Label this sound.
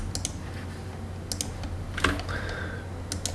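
computer mouse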